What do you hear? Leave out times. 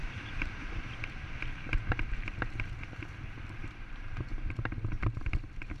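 Mountain bike riding noise picked up by the rider's camera: a low rumble of wind on the microphone and tyres rolling over tarmac and gravel, with frequent clicks and rattles from the bike over the bumps.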